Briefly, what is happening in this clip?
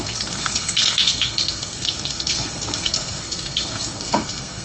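Bacon grease sizzling faintly in a frying pan, with scattered small pops and crackles.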